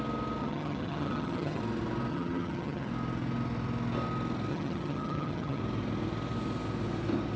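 Heavy construction vehicle's diesel engine running steadily while its reversing alarm beeps over and over, the sign of a truck backing up on the site. The beeping fades in the later part.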